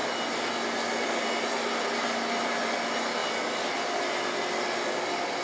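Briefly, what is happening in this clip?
Steady outdoor background noise: an even rushing hiss with a faint low hum underneath, and no distinct events.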